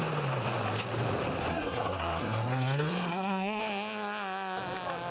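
Rally car's engine on a gravel special stage: its pitch drops as the car slows for the bend, then rises again as it accelerates out and passes close by.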